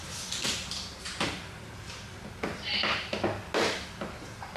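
Plastic squeegee and hands working wet paint protection film on a car hood: a series of short, unevenly spaced swishes and scrapes, with a brief squeak about three seconds in.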